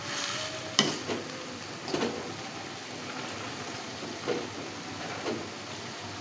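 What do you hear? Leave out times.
Bok choy simmering in sauce in an aluminium wok, with a steady sizzle.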